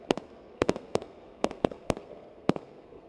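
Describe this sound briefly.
Aerial fireworks bursting: a fast, irregular run of sharp bangs, often several in quick succession, each with a short echoing tail, broken by a couple of brief lulls.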